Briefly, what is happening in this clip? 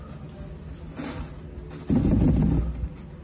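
Plastic bin liner rustling while a cordless vacuum's dust cup and filter are handled and shaken out over it: a short rustle.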